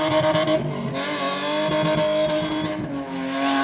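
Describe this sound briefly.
BMW E30 3 Series coupé spinning: its engine held at high revs, the pitch wavering up and down as the throttle is worked, with several brief drops, over continuous tyre squeal from the spinning rear wheels.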